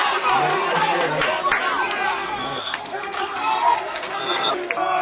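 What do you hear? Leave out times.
A group of people shouting and cheering together, many voices overlapping.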